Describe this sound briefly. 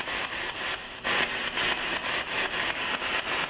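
Radio static from a ghost-hunting spirit box sweeping through stations.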